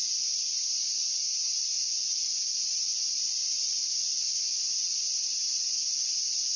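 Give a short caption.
Cicadas singing in a continuous chorus: a steady, high-pitched hissing buzz with no breaks.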